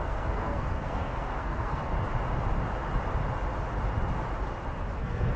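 Railway station ambience: a steady low rumble of trains, with a faint thin high whine above it.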